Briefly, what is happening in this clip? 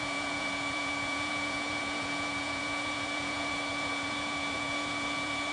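Hair dryer blowing hot air onto action figures' plastic kick pads to soften them, running steadily with a high whine over the rush of air.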